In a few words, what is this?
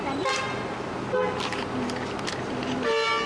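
car horn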